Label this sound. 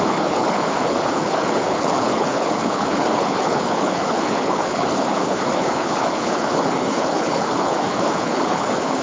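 rushing water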